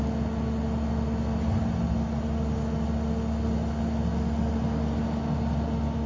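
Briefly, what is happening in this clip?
Diesel engine of a Bobcat compact track loader running steadily as its forks lift a boulder, with a constant engine hum.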